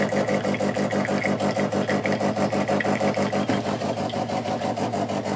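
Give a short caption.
De'Longhi Magnifica S ECAM 22.110.B espresso machine's pump running, pushing hot rinse water out through the coffee spouts as a steady hum with a rapid pulsing.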